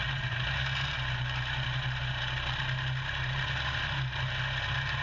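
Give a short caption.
Small single-cylinder racing engine of a caged race car, heard from on board, running hard and steady under racing load.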